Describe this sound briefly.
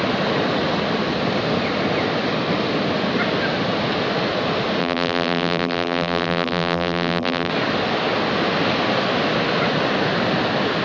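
Water rushing through a dam's open spillway gates and churning below: a steady, unbroken rush of white water.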